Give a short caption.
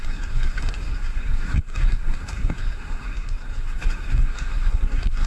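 Enduro motorcycle ridden slowly along a rough dirt and rock trail, its engine running at low revs under a steady low rumble.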